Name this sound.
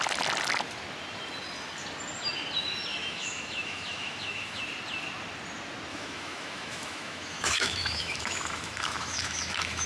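cooking pot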